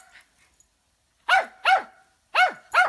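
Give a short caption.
A small terrier barks sharply and repeatedly at a fidget spinner spinning in front of it. There are about eleven high yaps, each dropping in pitch, coming in quick bursts of two or three with short pauses between the bursts.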